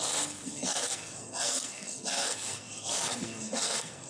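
A hana fibre leaf scraped lengthwise with a wooden stick against a wooden plank, stripping the green pulp from the fibre: repeated rasping strokes, about one and a half a second.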